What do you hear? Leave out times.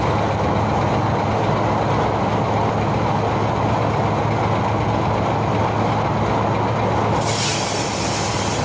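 Petrol-engine-driven rice thresher with blower running steadily while threshing rice, a loud rattling drone over a low engine hum.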